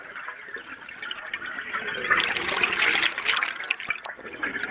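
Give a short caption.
A scuba diver's regulator breathing, heard underwater: a short hiss of each inhale through the demand valve.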